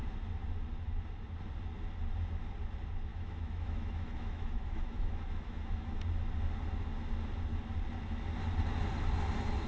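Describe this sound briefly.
Wind buffeting the microphone of a camera moving fast downhill, a steady low rumble.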